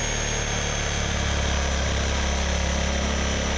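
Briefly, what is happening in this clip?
Corded Chicago Electric reciprocating saw cutting through a wooden board.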